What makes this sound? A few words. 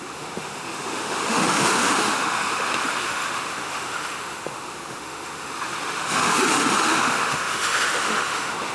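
ocean waves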